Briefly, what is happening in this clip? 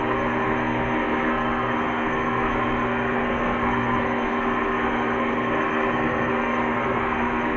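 Household vacuum cleaner running steadily: a hum with several steady tones, its airflow driving the rotors of a 3D-printed propfan engine model.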